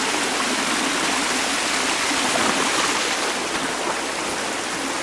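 Small canyon stream and waterfall, water rushing and splashing over rocks in a steady, even hiss.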